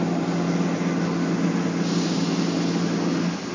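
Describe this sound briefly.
Automatic car wash machinery heard from inside the car.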